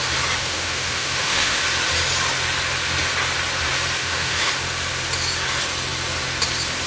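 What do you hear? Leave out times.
Diced potatoes and phalar sizzling in oil in a kadai on a gas burner while a metal spatula stirs and scrapes them round the pan.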